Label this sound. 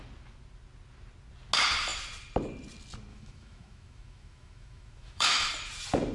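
bat hitting ball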